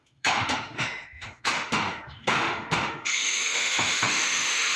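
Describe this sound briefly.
Handheld angle grinder running continuously against corrugated Tufdeck steel decking, its disc cutting the sheet metal with a loud, steady, high-pitched noise.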